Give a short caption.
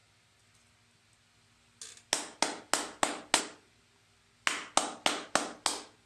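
Hand claps in a rhythm: a run of about six claps, a short pause.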